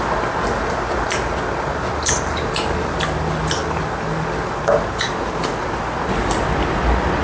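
Short clicks and clinks of a glass bottle and a small shot glass being handled while a drink is poured, about nine in all and uneven. The loudest come a little over two seconds in and just before five seconds. Steady low room noise runs underneath.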